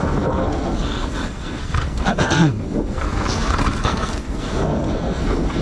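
Enduro motorcycle engine running under heavy wind noise on the microphone, with a brief drop in pitch about two and a half seconds in.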